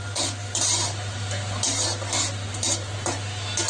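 Metal spatula scraping around a metal karahi, stirring dried red chillies frying in hot oil: a run of quick scrapes, about two a second, over a light sizzle.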